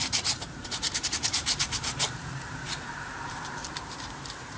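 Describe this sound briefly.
Hand sanding of a wooden toy with a sandpaper-tipped stick.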